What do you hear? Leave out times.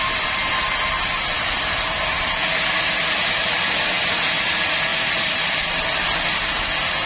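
Sawmill band saw running and ripping planks lengthwise to edge them straight.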